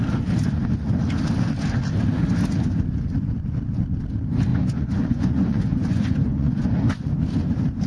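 Wind buffeting a helmet-mounted camera's microphone, a steady low rumble, while a mountain bike rattles down a rough dirt trail, with a few sharp knocks from the bike about five and seven seconds in.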